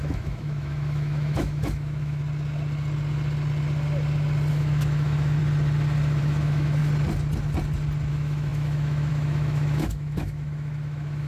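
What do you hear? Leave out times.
An engine running steadily.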